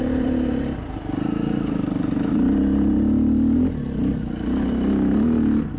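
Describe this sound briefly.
Dirt bike engine running on a trail ride, its pitch rising and falling as the throttle is opened and closed, with several louder stretches of acceleration.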